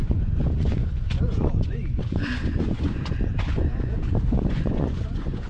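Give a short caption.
Wind rumbling on the microphone, with repeated short crackling rustles and a few faint voices.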